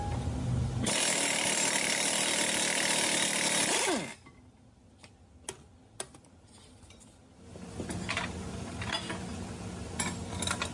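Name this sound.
impact wrench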